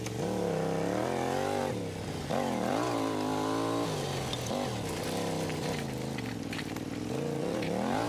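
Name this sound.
motorcycle engine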